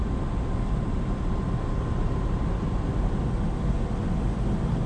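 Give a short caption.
Semi-truck driving along at a steady pace.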